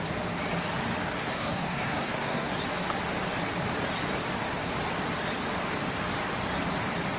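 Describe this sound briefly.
Outdoor insect chorus.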